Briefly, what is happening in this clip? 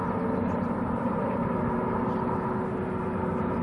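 Double-stack freight train rolling steadily around a curve: a continuous rumble of diesel locomotives and wheels on rail.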